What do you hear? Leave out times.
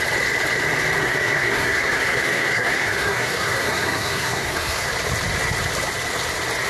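Radio-controlled truck's drive running with a whine that shifts in pitch as it crawls, over a steady rush of running water.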